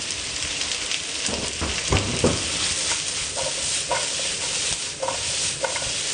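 Diced carrots, celery root and onions sizzling in caramelised sugar and butter in a frying pan, with a spatula stirring and the pan being tossed. A few short knocks about one and a half seconds in, and the loudest knock near the end.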